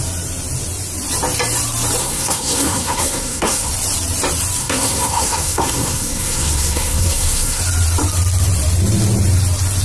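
Wooden spatula stirring and scraping cooked vegetables in a kadai, with scattered clicks of the spatula against the pan, most of them in the first half, over a soft sizzle of the vegetables frying.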